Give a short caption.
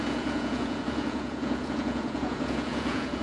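Fire engine's diesel engine running steadily to drive its pump, which feeds the hose line, with a steady low drone and noisy hiss over it.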